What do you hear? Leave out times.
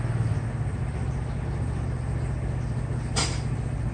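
Aquarium air pump running with a steady low buzzing hum while it drives bubbling sponge filters.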